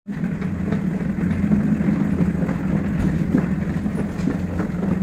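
A vehicle's engine running steadily, heard from inside, with a low rumble and small rattles and clicks. It cuts in suddenly just after the start.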